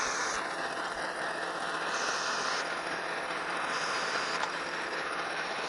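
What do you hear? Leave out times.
Metal lathe running with its tool cutting a turning pass on a small brass round-stock blank, a steady machining sound.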